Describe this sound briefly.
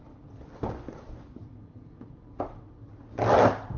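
Cardboard trading-card box being opened by hand: rustling and scraping of the cardboard.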